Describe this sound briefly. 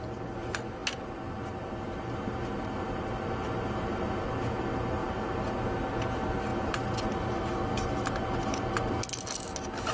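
Scattered small clicks and taps of a precision screwdriver and small screws against a plastic mouse case as it is screwed together, over a steady hum with a whine.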